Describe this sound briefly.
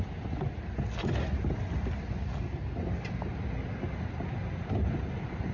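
Rear-loader garbage truck's engine and hydraulics running while its bin lifter raises and tips wheelie bins into the hopper.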